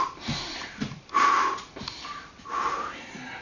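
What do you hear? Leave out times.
Grapplers scuffling and thudding on a foam mat, with heavy panting breaths.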